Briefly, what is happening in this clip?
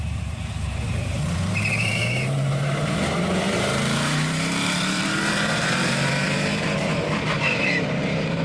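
Drag race launch: a pickup truck and a sports coupe accelerating hard down the strip, their engines rising in pitch and dropping back at each gear change.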